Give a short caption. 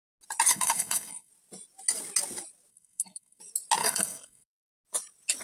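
Steel spoon clinking and scraping against a non-stick frying pan as crab fritters are turned in hot oil, in a series of short separate clatters with silent gaps between.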